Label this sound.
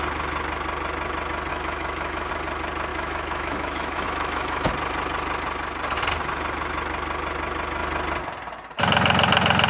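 tractor engine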